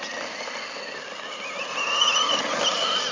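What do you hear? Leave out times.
Brushless electric motor and drivetrain of a 1/10-scale short course RC truck whining, with its tyres running over grass.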